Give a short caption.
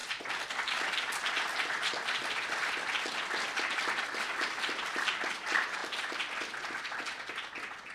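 Audience applauding: a few scattered claps.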